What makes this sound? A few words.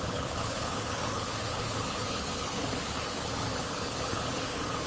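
floor buffer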